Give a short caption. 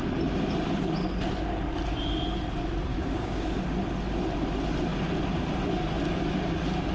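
Steady low rumble of a car driving through city traffic: engine and road noise, with a few short high-pitched tones now and then.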